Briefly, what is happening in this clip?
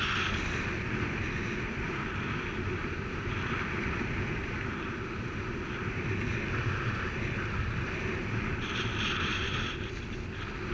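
Airflow buffeting the microphone of a paraglider in flight.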